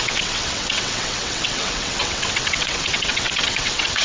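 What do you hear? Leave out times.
Computer keyboard being typed on in short irregular runs of key clicks.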